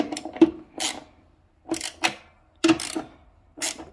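Socket ratchet clicking in about five short bursts with pauses between them, as small nuts are run down onto the studs of an oil boiler's flue adaptor.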